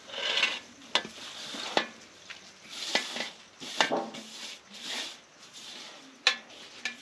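Chopped greens scraped by hand off a metal tray into a metal pot of boiling water. The tray knocks against the pot's rim about six times at uneven intervals, with soft rustling scrapes in between.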